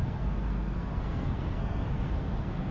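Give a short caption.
Road traffic on a busy city street: cars and buses passing, a steady low rumble.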